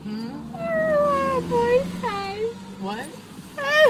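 A young woman wailing and sobbing in a string of high, drawn-out cries that slide up and down in pitch, with a louder cry starting near the end. It is the tearful, out-of-it crying of someone groggy after having her wisdom teeth pulled.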